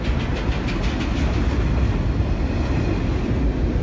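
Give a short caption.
Canadian Pacific double-stack intermodal freight train rolling past: a steady rumble of wheels on rail with a clickety-clack of wheels clicking over the track.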